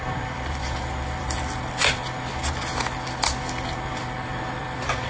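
Gloved hands handling a small plastic zip-lock bag of glitter: light rustling with a few sharp clicks, the loudest about one and a half seconds in and another about a second and a half later.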